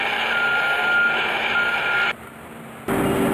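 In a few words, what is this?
forklift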